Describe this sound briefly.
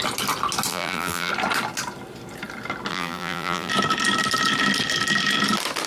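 Kitchen handling sounds while iced coffee is made in a ceramic mug: clinks and knocks of ice and utensils against the mug and liquid pouring in.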